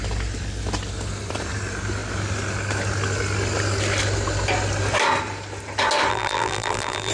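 Small electric water pump motor humming steadily while it pumps water to flush out a tank. A metal gate clanks a few times a little past halfway as it is opened.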